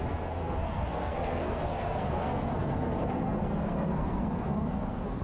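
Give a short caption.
A motor vehicle passing.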